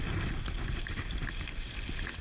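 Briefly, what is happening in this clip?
Diggler dog scooter rolling fast over a rough dirt and mud track: a steady rumble of tyres on the ground, with many sharp rattles and knocks as the frame and brakes jolt over bumps.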